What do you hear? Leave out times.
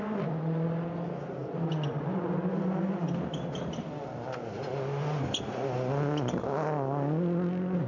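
Ford Focus RS WRC rally car's turbocharged four-cylinder engine revving hard, its pitch climbing and dropping again and again through gear changes and lifts, with tyre squeal as the car slides.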